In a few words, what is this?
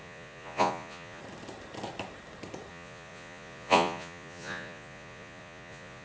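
hand tool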